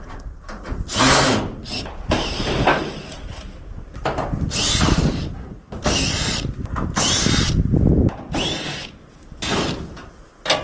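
Cordless drill backing screws out of corrugated metal roofing panels, in about seven short runs of a second or so each, the motor's pitch rising and falling within some runs.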